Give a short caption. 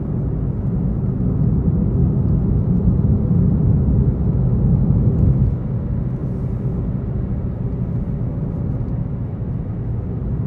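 A car driving along a road, heard from inside the cabin: a steady low rumble of tyres and engine.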